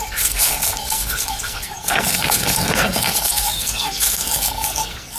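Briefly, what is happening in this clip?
Black-backed jackal pups squeaking and whining as they beg from an adult.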